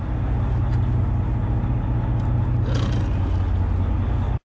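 Fishing boat's engine running steadily under way, a deep low drone. It cuts off suddenly about four and a half seconds in.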